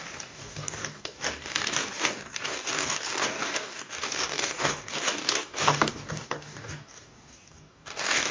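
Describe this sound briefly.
A plastic bag of balloons crinkling and loose latex balloons rustling as they are handled.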